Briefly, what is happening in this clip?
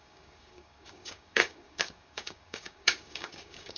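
A tarot deck being shuffled by hand.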